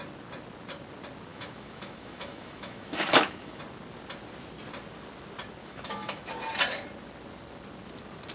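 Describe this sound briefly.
Sunbeam 20-3 auto-drop toaster toasting.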